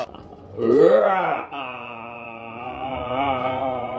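A man's loud, deep vocal cry about a second in, rising then falling in pitch, followed by a long, slightly wavering chanted vocal tone that holds on.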